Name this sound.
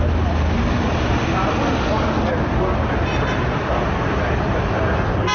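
car engine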